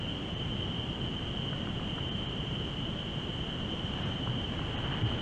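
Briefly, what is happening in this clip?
A faint, steady high-pitched tone that holds throughout.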